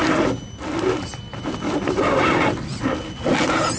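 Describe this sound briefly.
A 1/10-scale Axial SCX10 RC crawler's electric motor and gears whining, the pitch rising and falling with the throttle.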